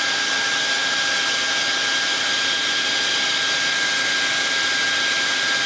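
Steady rush of air from a small electric blower, with a thin high whine over the hiss, blowing across wet floral foam and the water in its tray to drive evaporation.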